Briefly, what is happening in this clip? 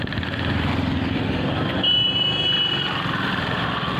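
Road traffic: motorcycle and other vehicle engines running and passing.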